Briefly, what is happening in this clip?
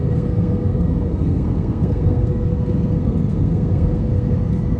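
Airbus A320 cabin noise from a window seat over the wing on final approach: the engines and rushing airflow make a steady, even rumble with a faint constant whine above it.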